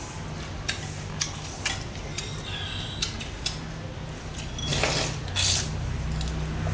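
Chopsticks and spoons clicking against ceramic soup bowls while people eat noodle soup, with a longer slurp a little past halfway. A steady low rumble underneath grows louder in the second half.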